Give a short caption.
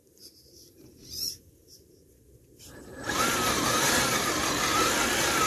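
Redcat Gen8 Scout RC crawler's electric motor and gear drive whining as it drives and pushes snow with its plow.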